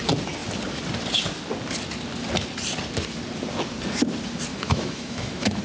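Bare feet stepping and slapping on judo mats, with the rustle of heavy judo gis, as two judoka drill repeated turn-throw entries (moving uchikomi). Sharp slaps come at uneven intervals, roughly one or two a second.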